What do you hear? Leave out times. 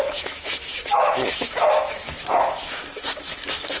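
Two-week-old boxer puppies crying: short, high cries in quick runs of several at a time, with pauses between the runs.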